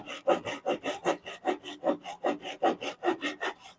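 Japanese hand saw cutting across a wooden 2x4 in quick, even strokes, about five a second, stopping shortly before the end.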